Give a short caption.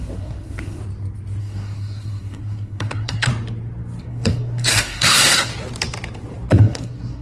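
DeWalt cordless driver with a T27 bit backing out the bolt that holds a Stihl trimmer's clutch housing: a few clicks as the bit seats.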